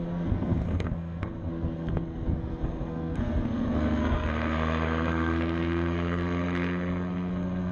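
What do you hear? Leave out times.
Ferrari FF's V12 running through a Tubi Style valved exhaust while driving.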